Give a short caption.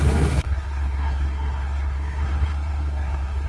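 Excavator's diesel engine running steadily with a whine from its hydraulics and a series of sharp knocks as the bucket works the soil.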